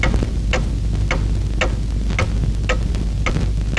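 A clock ticking faintly and steadily, about two ticks a second.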